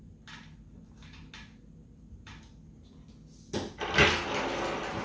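A few faint clicks of a small hand tool turning the last cover screw into a steel case. About three and a half seconds in, a sharp click and about a second of rustling as the tool is put down among other tools on tissue paper.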